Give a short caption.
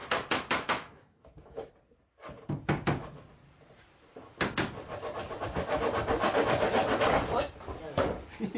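A small hammer tapping on the wooden window frame in quick runs of light strikes.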